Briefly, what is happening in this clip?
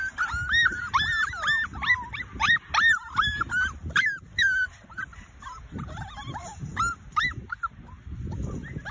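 A litter of Cavapoo puppies whimpering and yipping: many short, high-pitched cries overlapping almost without a break.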